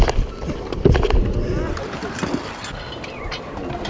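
Stunt scooter wheels rolling over skate-park concrete, with two sharp clacks near the start and about a second in, then a quieter steady rolling rumble.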